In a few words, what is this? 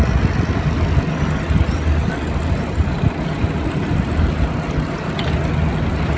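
wind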